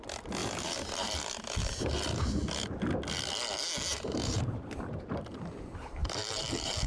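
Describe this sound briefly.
Big conventional fishing reel being cranked in several short spells, its gears and ratchet rattling as line is wound in on a hooked blue shark.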